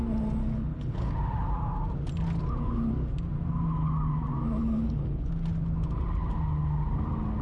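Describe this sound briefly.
1990 Fox-body Mustang's 5.0 V8 running hard, heard from inside the car.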